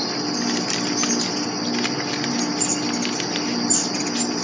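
Insects trilling steadily and high-pitched in a summer garden, with a low hum pulsing on and off under it. There are a few faint clicks as a tobacco tin is handled.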